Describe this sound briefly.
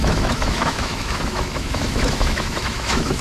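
Wind rushing over the microphone and tyres on a rough trail during a mountain bike ride, with many short rattles and knocks from the bike over bumps.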